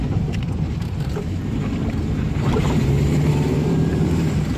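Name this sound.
car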